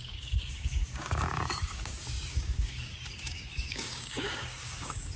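A picture book being handled: soft rustling and a few low bumps, over faint outdoor background noise.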